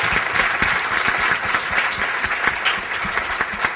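Audience applauding: many hands clapping in a dense patter that slowly tapers off toward the end.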